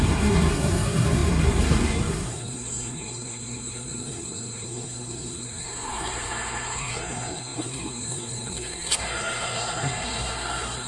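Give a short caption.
A diesel switcher locomotive, approaching with its engine running, sounds its multi-note horn in the grade-crossing pattern: long, long, short, long. That is the signal for a crossing ahead.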